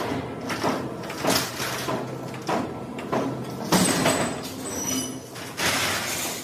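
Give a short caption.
Heavy steel plates clanking and scraping as they are dragged over one another and slid onto the bed of a hydraulic plate shear, with a few longer scraping rushes. A steady low machine hum runs underneath.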